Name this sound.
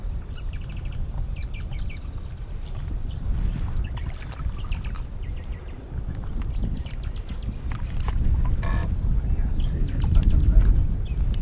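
wind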